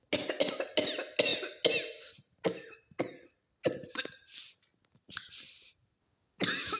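A person coughing repeatedly: a fit of about eight short coughs over some five seconds, with some throat clearing, then a louder vocal sound near the end.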